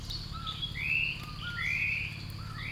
桃米里, Puli Township, Nantou County - the morning
Traffic Sound, Chicken sounds, Bird sounds, Water droplets fall foliage
Nantou County, Puli Township, 水上巷, 21 April 2016, 05:27